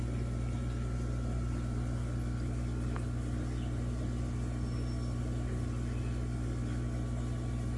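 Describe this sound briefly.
Aquarium pump running with a steady low electrical hum.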